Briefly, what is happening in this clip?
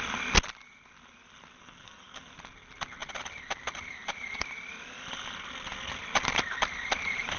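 Onboard sound of a Venom GPV-1 RC motorbike: its electric motor whines, rising and falling in pitch with speed, over tyre noise on rough asphalt and many scattered clicks and knocks.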